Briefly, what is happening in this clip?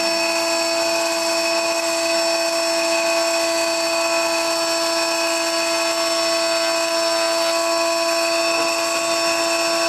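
Electric motor of a combination jointer-and-circular-saw woodworking machine running with a steady whine.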